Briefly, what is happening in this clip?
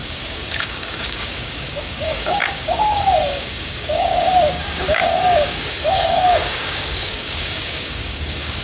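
Birds calling.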